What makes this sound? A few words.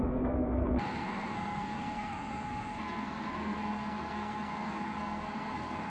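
tractor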